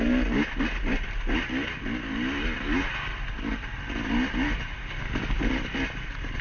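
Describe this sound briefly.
Dirt bike engine revving up and down with the throttle as the bike climbs rough trail.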